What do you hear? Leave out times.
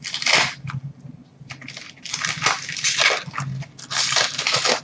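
Hockey trading cards being handled and sorted by hand: a few short bursts of papery rustling and sliding, over a faint low hum.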